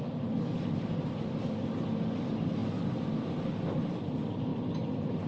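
Steady roar of a large gas burner firing on high heat under a 60-litre plov kazan.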